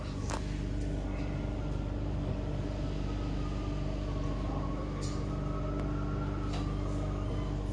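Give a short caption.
Rome Metro Line B train running.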